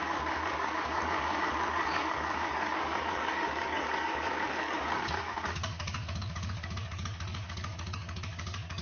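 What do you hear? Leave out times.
1948 Commer truck engine, out of use for over thirty years, turning over on a start attempt with a steady rhythmic beat that starts suddenly.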